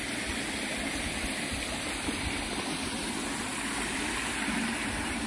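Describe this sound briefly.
Small garden waterfall and stream running over rocks: a steady rushing of water.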